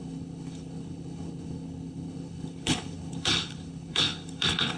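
Five sharp plastic clicks in a little over two seconds, starting about three seconds in, as small plastic and silicone eyeglass accessories are handled and pulled apart by hand.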